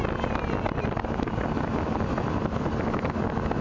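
Motorboat underway: a steady engine drone with wind buffeting the microphone.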